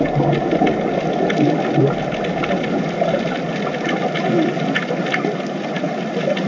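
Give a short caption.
Underwater ambience recorded with the camera: a steady, loud rushing rumble of water noise.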